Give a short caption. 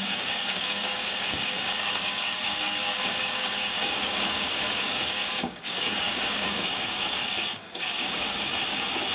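Small fischertechnik electric gear motors whirring under infrared remote control.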